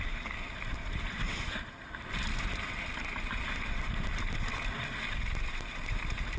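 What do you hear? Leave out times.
Wind buffeting a helmet-mounted camera's microphone, mixed with the rumble and rattle of a downhill mountain bike on a gravel trail, with a few brief dips.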